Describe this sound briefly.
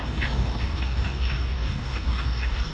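Chorus of a nesting egret and heron colony: many short, overlapping croaks and squawks that never let up, with a thin steady high tone behind them.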